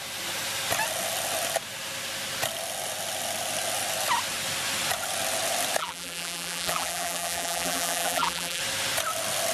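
Bench drill press running, drilling holes in zinc alloy furniture handle castings one part after another. Short rising squeals recur every second or two over a steady machine hiss.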